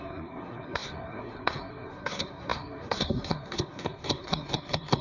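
Two-stroke weed eater engine converted to run on compressed air, with a reed-switch-triggered solenoid valve: a few separate clicks, then about three seconds in it starts turning over, its air pulses coming faster and faster until about six a second.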